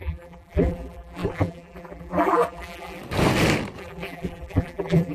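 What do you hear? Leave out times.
A zip pulled in two rasping strokes.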